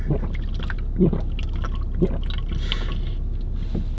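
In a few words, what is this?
gulping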